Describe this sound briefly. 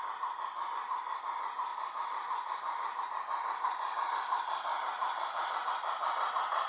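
Garden-railway model of steam locomotive 99 222 and its train of ballast hopper wagons running along the track toward the listener, growing steadily louder as it approaches.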